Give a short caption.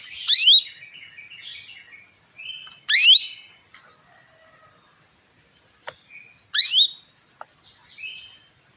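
Female canary calling for a male.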